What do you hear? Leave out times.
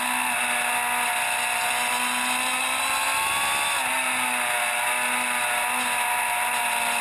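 Sport motorcycle engine at high revs, heard from the rider's seat. Its pitch repeatedly climbs and drops as the bike accelerates and slows through corners.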